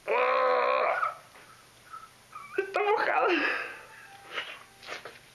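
A man making two drawn-out, strained groans of effort while trying to split an apple apart with his bare hands, followed by a few faint short sounds.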